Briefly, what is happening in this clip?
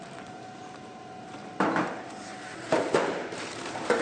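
Steady hum of factory machinery with a few constant tones.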